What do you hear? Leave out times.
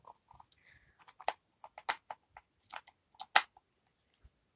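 Small plastic toy parts clicking and tapping as they are packed into an L.O.L. Surprise plastic ball and its two halves are pressed together, a dozen or so separate sharp clicks.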